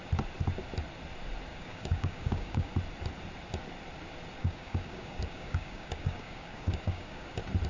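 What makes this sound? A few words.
computer mouse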